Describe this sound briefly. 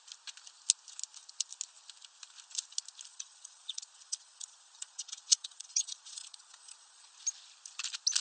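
Irregular light tapping and clicking of great tits pecking at a hanging seed ball.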